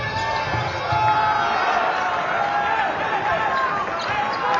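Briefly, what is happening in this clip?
Basketball bouncing on a hardwood court during live play, with the voices of players and spectators in the arena.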